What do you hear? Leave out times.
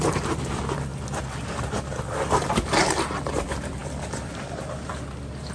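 Off-road vehicle's engine running steadily at low revs, with frequent knocks and clatter throughout.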